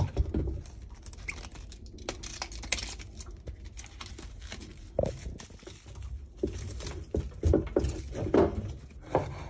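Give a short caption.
Chef's knife slicing through green vegetable stalks and striking a wooden cutting board: irregular runs of quick, sharp chops with short pauses between them.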